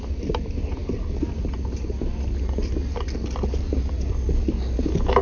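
Footsteps on a path: irregular short crunches and ticks over a steady low rumble, with a louder cluster of sounds near the end.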